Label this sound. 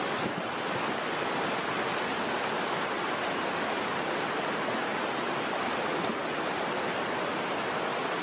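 river water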